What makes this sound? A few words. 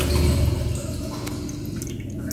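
urinal flush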